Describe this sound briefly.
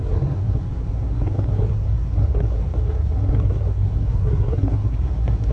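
Domestic cat purring in steady breath-by-breath cycles.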